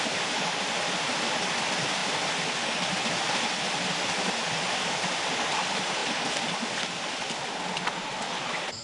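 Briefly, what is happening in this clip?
Shallow forest stream and small waterfall running, a steady rush of water.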